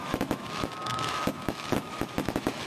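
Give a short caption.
Fireworks display.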